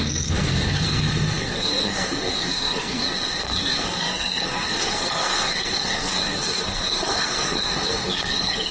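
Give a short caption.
Insects chirping steadily in a high, evenly pulsing trill.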